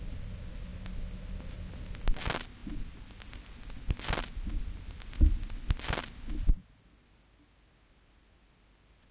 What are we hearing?
Side B End
End of side B of a brand new album. Signal recorded through line.
33rpm, album, crackle, LP, needle, noise, pop, record, surface-noise, turntable, vinyl